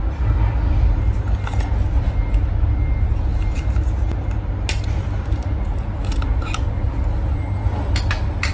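Sharp plastic clicks from a Klarus HC5 clip light and its charging case being handled as the light is pushed out of the case, the loudest about halfway through, with a few more near the end, over a steady low rumble.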